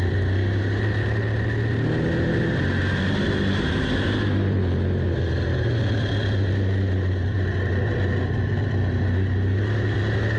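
Big-block V8 engine of a dirt modified running hard at racing speed, heard from inside the car, with small rises and dips in pitch as the throttle is worked.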